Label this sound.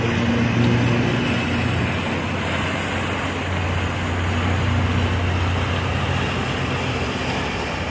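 boat engine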